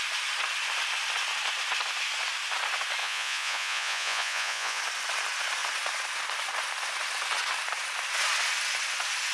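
Dense, crackling rush of wind buffeting the microphone of a camera held out of the window of a moving fire engine.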